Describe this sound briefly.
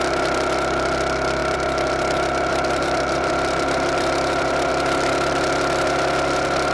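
RPS Hawk 250's single-cylinder four-stroke engine running at cruising speed through a de-catted CRF230 exhaust, heard from a handlebar-mounted camera.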